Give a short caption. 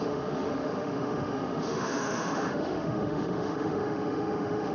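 Bombardier R62A subway train standing in the station with its doors open: a steady hum from its idling equipment.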